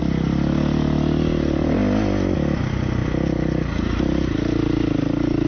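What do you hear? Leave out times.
Dirt bike engine running continuously while being ridden, its pitch dipping and climbing back a few times as the throttle is closed and opened again.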